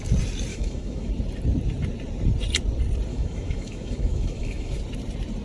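Low, uneven wind rumble on the microphone, with a few light clicks of coral rubble and shell fragments shifting as a rubber-gloved hand picks through them. The sharpest click comes about two and a half seconds in.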